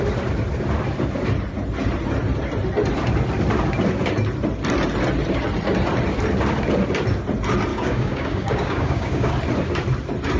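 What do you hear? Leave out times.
Fully automatic crimping machine for 16A plug inserts running: a continuous mechanical clatter of many small irregular clicks over a steady low hum.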